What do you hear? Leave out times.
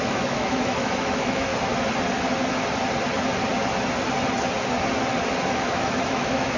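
Steady mechanical hum of a running fan or air-handling unit, an even whir with a few constant tones in it that does not change.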